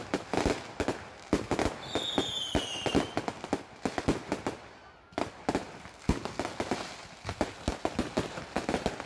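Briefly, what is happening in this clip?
Fireworks display: a dense, continuous run of bangs, pops and crackling from bursting shells.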